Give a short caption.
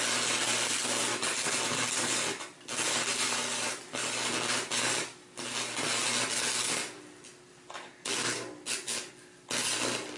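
Stick (arc) welder's arc crackling as the electrode rod is struck against a laptop hard drive's metal case.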